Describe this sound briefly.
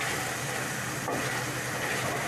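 Hilsa fish frying in spiced oil and gravy in an aluminium pot, as it is braised (koshano) in the spice paste.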